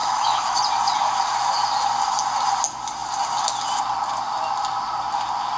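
Small birds chirping in short high calls over a steady background hiss. The level drops abruptly about two and a half seconds in.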